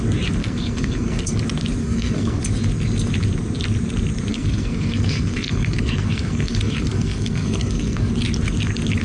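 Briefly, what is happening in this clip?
Several stray kittens crunching dry kibble: many quick, irregular crunches, over a steady low rumble.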